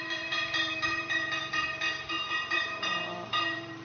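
A puja hand bell rung continuously, its clapper striking about four times a second over a steady, overlapping ringing.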